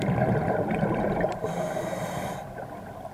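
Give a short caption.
Scuba diver breathing underwater through a regulator.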